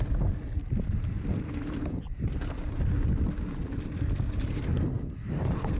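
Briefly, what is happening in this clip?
Wind buffeting the microphone over the rumble and rattle of a steel hardtail mountain bike, a 2017 Ragley Blue Pig, ridden fast down a rough dirt trail, with frequent sharp knocks and clatter from the bike.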